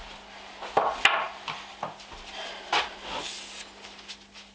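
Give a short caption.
Double-sided sharpening stone (axe puck) stroked quickly along the edge of a Rinaldi Calabria axe, honing a micro bevel: two long stretches of steady scraping.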